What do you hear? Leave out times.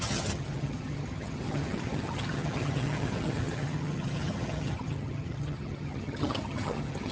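Wind buffeting the microphone over the wash of river water against rocks.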